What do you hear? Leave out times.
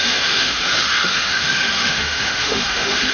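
Steady running noise and hiss of a steam-hauled passenger train, heard from an open carriage window, with tank engine 71515 working at the head.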